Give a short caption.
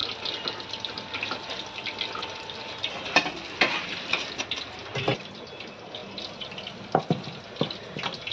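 Battered food deep-frying in hot oil in a kadhai: a loud, dense sizzle of freshly added pieces.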